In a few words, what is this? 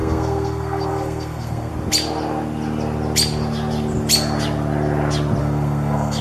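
bird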